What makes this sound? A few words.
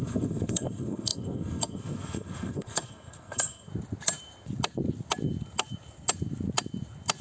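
hatchet, chainsaw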